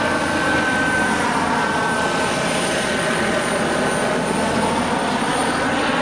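Giant radio-controlled scale Kamov Ka-32 coaxial-rotor helicopter in flight: the steady noise of its two counter-rotating rotors and drive, with a thin high whine held throughout and its pitch drifting slightly as it moves through the sky.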